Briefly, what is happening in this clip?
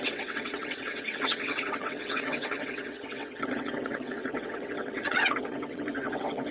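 Metal lathe running while the cutting tool turns a bearing seat on a spinning metal shaft.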